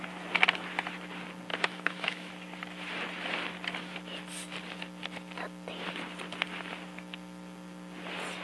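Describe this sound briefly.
Paper being handled and rustled, with scattered soft taps and clicks, over a steady electrical hum.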